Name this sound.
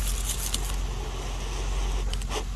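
blowing on embers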